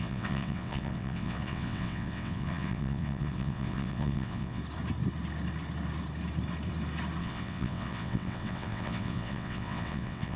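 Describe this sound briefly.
A horse-drawn hay loader clattering steadily as it lifts hay onto the wagon. A steady low engine hum, like an idling motor, runs underneath.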